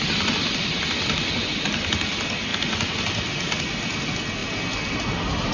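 N gauge model train rolling along the layout track: a steady rushing noise with a few small, scattered clicks.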